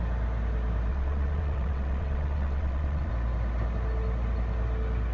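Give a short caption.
Tractor engine running steadily under load while driving a Case IH round baler through its PTO shaft during baling.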